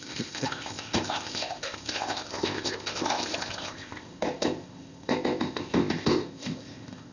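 Milk pouring from a plastic bottle into a stainless-steel saucepan, a steady splashing gush for about four and a half seconds. Then a few sharp knocks and clinks in the second half.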